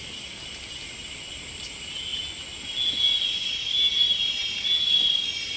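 Steady high-pitched chorus of rainforest insects, with a louder, pulsing call joining in about two seconds in.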